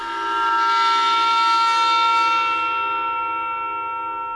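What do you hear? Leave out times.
26-inch Paiste Symphonic Gong bowed at its edge with a rosined cello bow.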